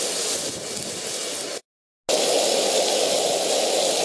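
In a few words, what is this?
frying food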